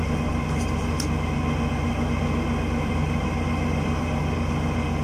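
Steady hum and hiss of a room air conditioner running, with two faint clicks about half a second in.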